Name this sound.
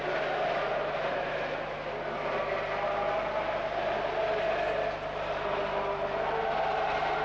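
crowd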